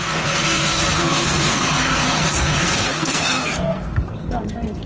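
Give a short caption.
High-pressure water jet from a pressure-washer wand spraying onto a stainless-steel screw juicer. It comes in several long bursts of hissing spray with short pauses between them.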